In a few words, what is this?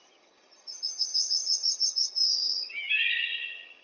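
songbird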